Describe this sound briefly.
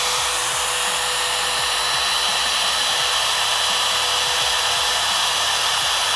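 Compact wood router running steadily at full speed with a high whine, making a shallow first pass into a butcher block board.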